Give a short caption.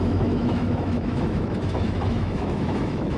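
Goods train passing close by at speed.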